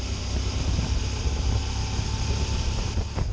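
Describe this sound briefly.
Heavy wind noise buffeting the camera microphone on a moving Suzuki DL650 V-Strom, with the bike's V-twin engine running underneath, its pitch rising and falling with the throttle.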